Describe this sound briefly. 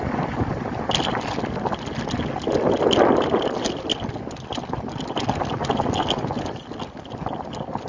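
Bicycle ridden over a dirt trail: tyre rumble on the ground with the frame and handlebar rattling and clicking over bumps, including a stretch across a wooden boardwalk.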